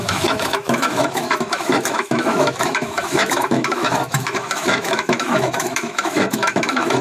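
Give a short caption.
Long metal paddle stirring thick milk kheer in a large aluminium deg, scraping and knocking against the pot in a quick, rhythmic clatter.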